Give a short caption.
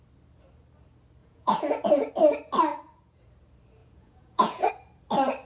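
A person in a coughing fit.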